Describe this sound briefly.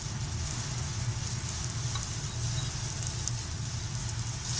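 Probat GG150 drum coffee roaster running with a steady low hum, the beans crackling through first crack.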